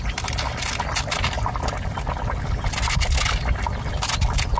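Knife shaving a head of cabbage into a simmering pan of stew: a crisp, irregular run of crunchy cuts, thicker around three seconds in and again near the end, with the stew bubbling and shreds dropping into the liquid.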